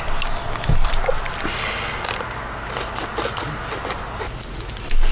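Wet, sticky handling of a raw giant Pacific octopus's innards: scattered small clicks and squelches as the organs are pulled apart by hand, with two low thumps, one about half a second in and one near the end.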